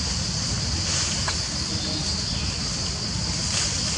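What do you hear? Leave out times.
Steady high-pitched drone of an insect chorus, with a low rumble underneath and a few faint ticks.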